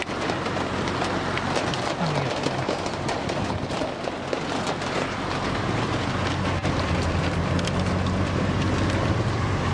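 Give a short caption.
Car driving in rain, heard from inside the cabin: steady engine and road noise with rain pattering on the car.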